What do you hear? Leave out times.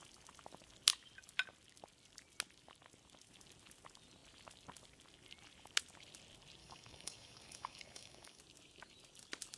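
Wood fire crackling under a cooking pot.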